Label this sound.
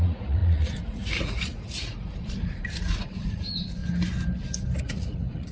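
handling noise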